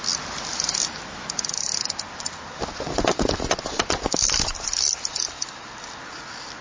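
Rain pattering steadily on the river and the kayak. About two and a half seconds in comes a loud burst of clattering knocks lasting nearly two seconds, as the camera and fishing rod are jostled on the kayak while a fish comes on and bends the rod.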